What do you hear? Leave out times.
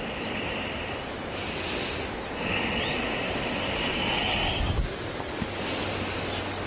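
Outdoor garden ambience.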